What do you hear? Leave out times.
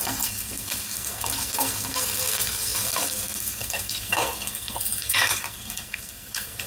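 Oil sizzling in a frying pan as a tempering of mustard seeds, lentils, chillies and cashews fries.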